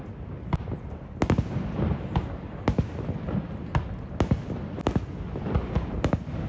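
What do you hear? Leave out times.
Fireworks display.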